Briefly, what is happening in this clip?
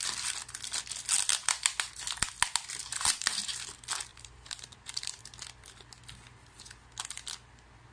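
Beyblade Random Booster packaging being opened by hand: plastic wrapping crinkling and tearing in irregular bursts, with small sharp clicks.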